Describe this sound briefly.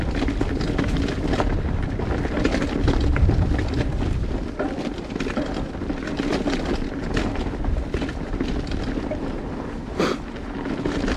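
Mountain bike riding down a rough dirt trail: tyres rolling over dirt and stones, with steady clatter and rattling from the bike and low rumbling wind noise.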